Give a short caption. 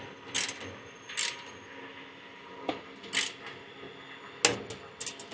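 Ratcheting torque wrench clicking in short, uneven strokes while tightening a duct clamp nut on a jet engine's bleed valve.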